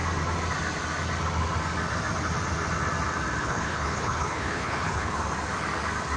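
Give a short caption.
Tornador air-powered cleaning gun blowing compressed air and cleaning solution against a car's fabric headliner in a steady hiss, with a low steady hum underneath.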